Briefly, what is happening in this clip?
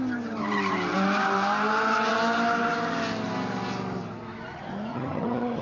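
Drift car engine revving hard up and down through gear changes, with tyres squealing and skidding.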